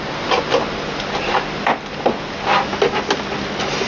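Irregular light clicks and scrapes of thin wire being fitted across the rim of a plastic tub.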